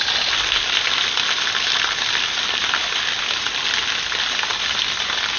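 Steady hiss of running water with faint, scattered ticks.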